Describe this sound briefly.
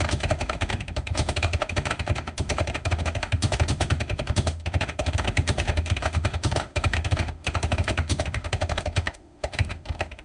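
Continuous typing on an iMAGiC G-Keyboard II Echo plunger-switch keyboard.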